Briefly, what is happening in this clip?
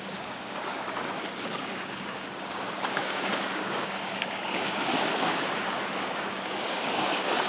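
Steady rushing of moving creek water.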